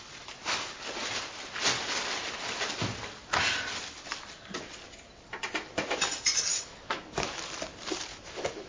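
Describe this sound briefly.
Small objects handled on a desk: irregular rustling with light clinks and knocks scattered through, no steady rhythm.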